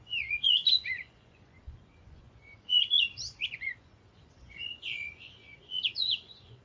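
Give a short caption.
Birdsong.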